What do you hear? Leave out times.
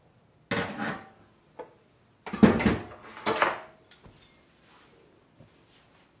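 Washing up at a kitchen sink.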